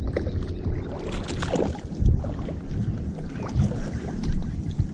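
A hooked bass splashing and thrashing at the water's surface in the shallows as it is landed: irregular splashes, the loudest about two seconds in.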